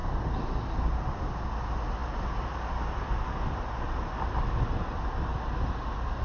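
Steady engine, tyre and wind noise inside the cabin of a small classic car driving along at speed.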